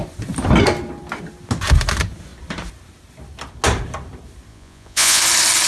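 Scattered knocks and handling clicks, with a sharp click about three and a half seconds in as an electric stove's control knob is turned. Then, for the last second and a half, a burger patty sizzles steadily in a frying pan.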